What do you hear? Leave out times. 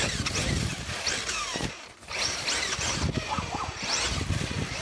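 Brushless electric motor of a Team Associated RC8.2e 1/8-scale buggy whining up and down in pitch with repeated bursts of throttle, over the rumble and rattle of its tyres and chassis on pavement. Heard from a camera mounted on the car, with short lulls between runs.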